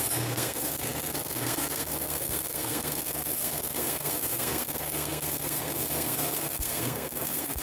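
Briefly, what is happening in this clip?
Stick-welding arc on a steel Unistrut channel.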